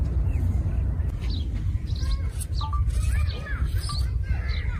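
Small birds chirping and twittering, a quick run of short calls from about two seconds in, over a low steady rumble.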